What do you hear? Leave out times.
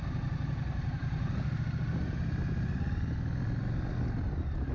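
Triumph Bonneville Street Twin's 900 cc parallel-twin engine running under way at town speed, its pitch rising and falling several times with the throttle.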